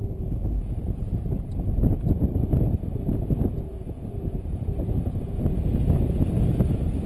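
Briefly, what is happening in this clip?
Wind rushing over the microphone in flight.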